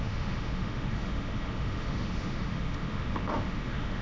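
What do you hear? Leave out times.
Steady low rumble of workshop background noise, with a few scattered sharp clicks and taps from the film and tools being handled.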